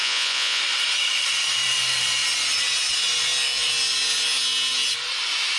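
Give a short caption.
Angle grinder cutting through steel frame tubing.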